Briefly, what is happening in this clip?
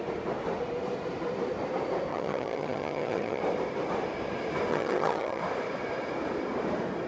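Taipei Metro train pulling out of an underground station: the rumble of wheels on rail under a motor whine that rises in pitch as it gathers speed.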